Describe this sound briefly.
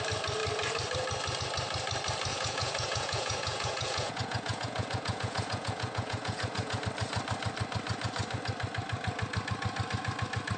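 Quick G1000 two-wheel hand tractor's single-cylinder diesel engine running, a fast steady chugging, as the tractor drives through a flooded rice paddy.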